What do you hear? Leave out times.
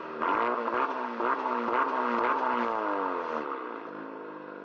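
Straight-piped Honda Civic four-cylinder, muffler and resonator removed, cold-starting.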